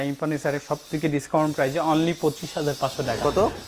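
Speech only: a man talking in Bengali.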